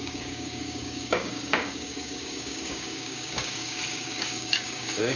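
A thin ribeye steak sizzling in a very hot skillet, with a few sharp metal clicks as tongs move the steak against the pan.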